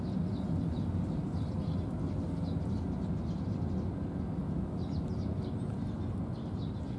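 Small birds chirping repeatedly over a steady low outdoor noise.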